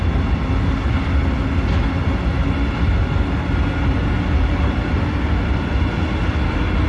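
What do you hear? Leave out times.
Freight train of container wagons rolling past, a steady low rumble.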